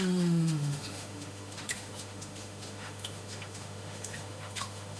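A man's appreciative "mmm", falling in pitch, in the first second, then scattered soft clicks of chewing and lip-smacking as he eats tender roast meat.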